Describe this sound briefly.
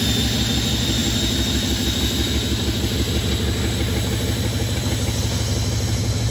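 Class 56 diesel locomotive's Ruston-Paxman 16-cylinder engine running steadily with a deep, pulsing throb as it passes hauling a freight train, with a high whistle above the engine.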